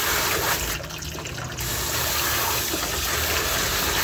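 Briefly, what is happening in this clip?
Garden hose spray nozzle jetting water into a window air conditioner, a steady hiss and splash of spray against the unit.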